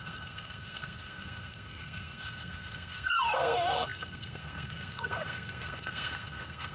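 A dog gives one short whine, about three seconds in, falling in pitch, over a steady low background hum.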